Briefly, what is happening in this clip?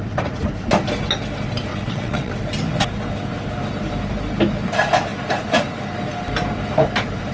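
Porcelain coffee cup, saucer and fork clinking against china: a dozen or so short, sharp clinks, a few ringing briefly, in two clusters.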